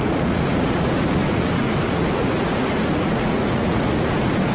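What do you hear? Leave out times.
HobbyZone Super Cub RC plane's electric motor and propeller, heard from a camera riding on the plane: a loud, steady rush of motor and airflow that overloads the microphone.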